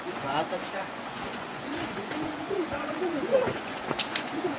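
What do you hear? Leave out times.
Indistinct men's voices talking and calling in snatches over a steady hiss of a shallow river, with a few short clicks.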